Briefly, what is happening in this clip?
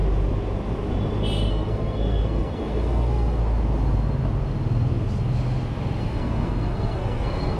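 Steady rush of wind and road noise while riding a bicycle along a city street among traffic.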